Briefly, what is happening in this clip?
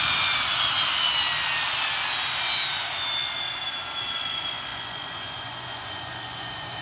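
Boeing 737-200's Pratt & Whitney JT8D turbofan engines whining and rumbling as the jet taxis.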